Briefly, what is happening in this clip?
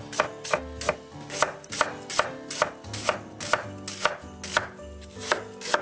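Broad-bladed kitchen knife slicing an onion on an end-grain wooden cutting board.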